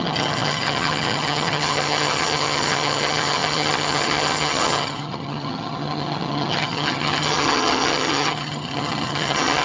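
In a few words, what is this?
grinding wheel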